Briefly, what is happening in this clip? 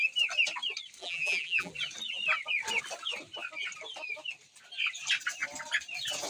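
A cage of young chickens chirping and peeping busily as feed is poured into their trough, with scattered knocks and rattles.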